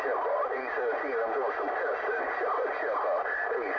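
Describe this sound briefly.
A man's voice coming in over a Cobra 148 GTL CB radio's speaker on channel 6 (27.025 MHz): a thin, narrow-band voice from a distant station talking without a break, too distorted to make out words.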